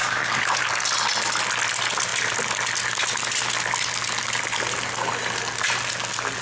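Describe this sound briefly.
Two eggs frying in grapeseed oil in a hot cast iron skillet.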